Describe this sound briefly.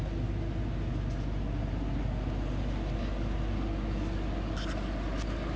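Thaco Forland FC950 4WD truck's diesel engine running steadily under a full load of acacia logs as it crawls along a dirt track, with a few faint clicks.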